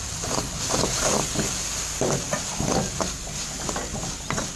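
Onion and red chilli paste sizzling in oil in a frying pan, with soy sauce just poured in, while a perforated metal spatula stirs it, scraping and tapping against the pan in short, irregular strokes.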